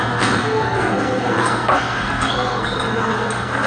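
Table tennis balls clicking off paddles and tables in a busy hall, a light click every so often, with one sharp, louder knock with a short ring about two seconds in. Indistinct voices and a steady low hum run underneath.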